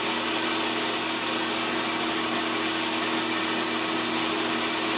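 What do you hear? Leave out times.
A sandblasting cabinet's blast gun hissing steadily as abrasive is blasted onto a pressed-steel toy truck part, stripping the old paint down to bare metal.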